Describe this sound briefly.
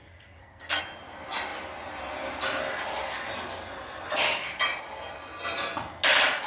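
Glass marbles rolling along the brass wire tracks of a marble run, with a steady rolling rustle and irregular sharp clinks and knocks as they hit the rails and metal parts, a few of them ringing briefly at a high pitch.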